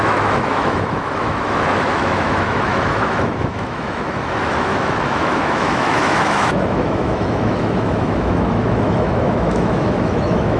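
Steady outdoor city background noise: a wash of traffic-like noise over a low engine hum, with a brighter hiss that cuts off suddenly about six seconds in.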